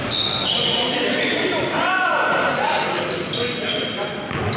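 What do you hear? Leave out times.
Basketball bouncing on a hardwood gym floor during a game, with many short sharp bounces, mixed with players' voices and the echo of a large gym hall.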